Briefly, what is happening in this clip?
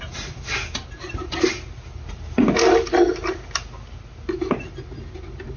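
Scattered small metallic clicks and clinks of a hex key and roller drive chain as the traction motor mount is tightened to re-tension the chain.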